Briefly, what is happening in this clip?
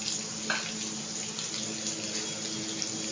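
Chopped garlic and green chillies sizzling steadily in hot desi ghee in a wok.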